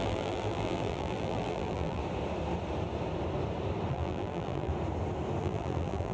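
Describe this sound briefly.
Boeing 737-800's CFM56-7B turbofan engines running as it taxis.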